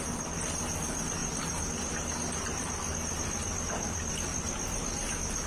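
Crickets chirping in a high, continuous, evenly pulsing trill, with a few faint clicks now and then.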